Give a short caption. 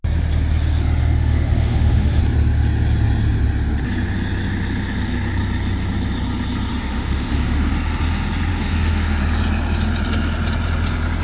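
Farm tractor engine running steadily under load as it works a field: a constant low drone.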